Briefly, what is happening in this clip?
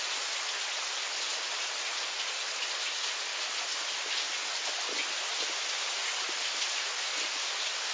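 Steady rain shower: a dense, even hiss of falling rain with scattered sharper drops ticking through it.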